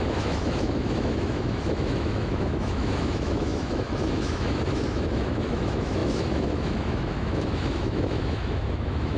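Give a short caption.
Steady wind rushing over the microphone of a moving car, with low road and tyre rumble underneath.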